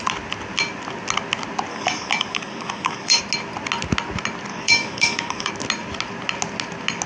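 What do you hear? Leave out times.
Metal spoon beating thick batter in a glass bowl.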